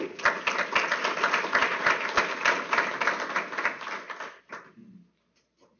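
Audience applauding with many people clapping at once for about four and a half seconds, then dying away quickly.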